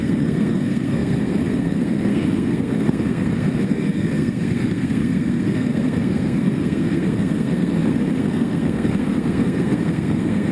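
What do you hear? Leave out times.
Twin propeller motors of an RC model plane spinning up with a rising whine for the take-off run.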